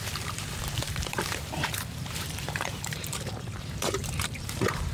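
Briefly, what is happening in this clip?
Irregular wet squelches, splats and slaps of digging through thick mud in a hole, over a steady low rumble.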